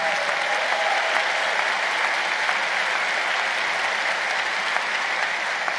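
A large seated audience applauding steadily, a dense even clapping that eases slightly near the end.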